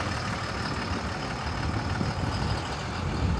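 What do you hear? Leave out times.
Twin-turbo Cummins diesel engine in a lifted Dodge Ram pickup running as the truck drives, a steady rumble that grows gradually louder.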